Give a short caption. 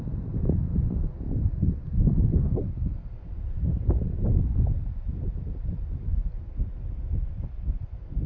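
Wind buffeting the camera microphone: an uneven, gusting low rumble.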